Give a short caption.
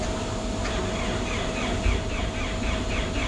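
Towable air compressor's engine running steadily.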